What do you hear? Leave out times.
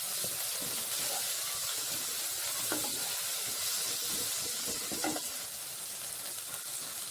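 Chopped onions and tomatoes sizzling as they fry in a pan, stirred with a wooden spatula.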